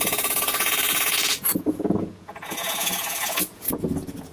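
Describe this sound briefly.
A hammer knocks a wooden dowel into a timber leg joint.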